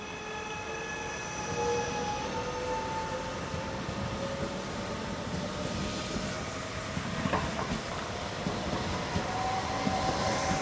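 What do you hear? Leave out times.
ETR 425 'Jazz' electric multiple unit passing close by on a curve: its electric drive gives a whine that climbs steadily in pitch as it picks up speed, over the rumble of the wheels, with a few sharp clacks from the wheels over rail joints as the carriages go by.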